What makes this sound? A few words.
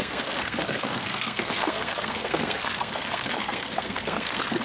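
gull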